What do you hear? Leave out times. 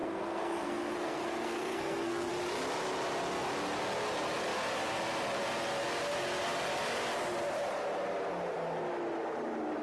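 Twin-turbocharged Ford Coyote 5.0 V8 making a full-throttle pull on a chassis dyno.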